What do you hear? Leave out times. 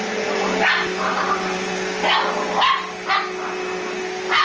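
Upright Hoover vacuum cleaner running with a steady hum while a small dog barks at it in quick volleys of several barks, again and again.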